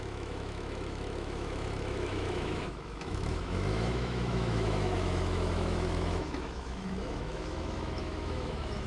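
Kubota farm tractor's diesel engine running steadily, then revving up louder and higher a few seconds in and dropping back after about six seconds, with a smaller rise and fall near the end.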